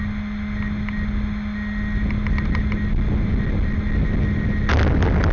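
Onboard microphone of a Wltoys K959 brushless RC buggy. A steady low hum plays while the car sits still. About four and a half seconds in, a sudden loud rush of wind and road noise comes in as it launches on a full-throttle speed run, with a rising motor whine under it.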